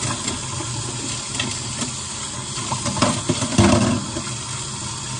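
Kitchen tap running into a sink during hand dishwashing, with dishes clinking and knocking against each other; the loudest knock comes a little past three and a half seconds in.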